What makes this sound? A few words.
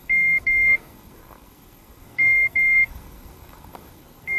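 beeper collar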